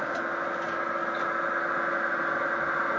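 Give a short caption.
Model train running on the layout: a steady mechanical hum and drone.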